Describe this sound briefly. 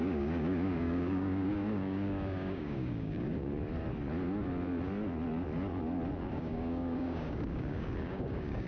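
Yamaha YZ250F's four-stroke single-cylinder engine heard from on board while riding a motocross track, revving hard and dropping back again and again with throttle and gear changes.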